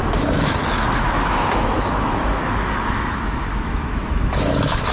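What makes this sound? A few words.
road traffic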